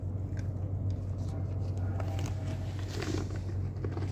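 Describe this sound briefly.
Cats crunching dry kibble.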